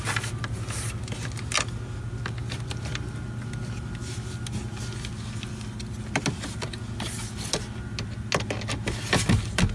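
Low steady hum under scattered light clicks and knocks as plastic dashboard trim and its screws are fitted by hand. Near the end comes a cluster of sharper clicks as a power drill starts driving a Torx screw into the glove-box frame.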